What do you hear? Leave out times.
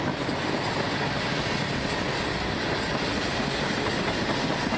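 Freight train of tank cars, covered hoppers and boxcars rolling steadily past at close range: steel wheels clacking over the rail joints under a constant loud rumble.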